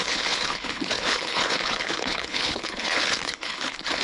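Packaging rustling and crinkling as items are rummaged through and handled, with a few sharper crackles, the loudest about three seconds in.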